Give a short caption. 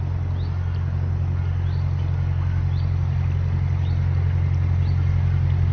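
Narrowboat's diesel engine running with a steady low hum, growing louder as the boat draws near.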